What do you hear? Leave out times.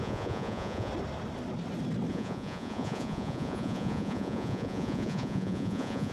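750 mm narrow-gauge steam train on the move: a steady rumble of wheels on rails.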